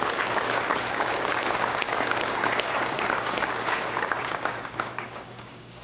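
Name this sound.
applause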